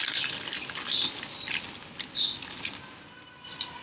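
Crackle of a Cheetos bag being handled and cheese puffs being eaten, busiest in the first two seconds, with several short high-pitched chirps.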